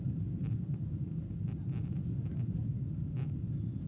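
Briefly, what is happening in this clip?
Steady low rumble of a Boeing 777's engines and airflow, heard inside the passenger cabin in flight.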